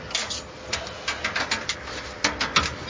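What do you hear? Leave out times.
Irregular metallic clicks and clatters as the hinged glass door of a POMOLY Dweller Max 2.0 wood stove is opened and metal tongs are handled against it.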